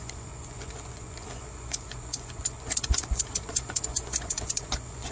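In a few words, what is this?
ratchet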